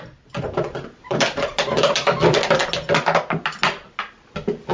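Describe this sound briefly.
Miniature schnauzer chewing and crunching a thick plastic water bottle: a dense, irregular crackling and crinkling of the plastic, with a few short pauses.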